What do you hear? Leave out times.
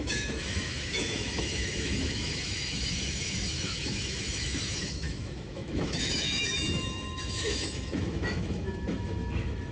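Freight cars rolling along rail over a steady low rumble, their steel wheels squealing in high, shifting tones against the rails. The squeal comes and goes.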